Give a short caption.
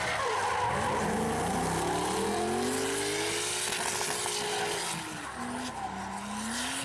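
Drift cars sliding sideways through corners, their engines revving hard, the pitch repeatedly climbing and falling, over the continuous screech of spinning, smoking tyres.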